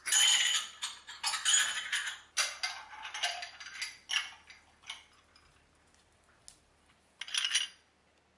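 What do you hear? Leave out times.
Household storage baskets and containers being pulled out of a kitchen cabinet and handled: bursts of clattering, knocking and rustling.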